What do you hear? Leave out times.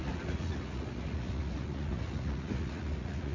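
Freight train of gravel-loaded hopper cars approaching and passing.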